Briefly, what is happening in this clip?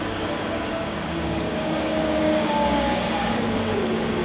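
Forklift engine running while loading large plates onto a trailer, its pitch shifting as it works.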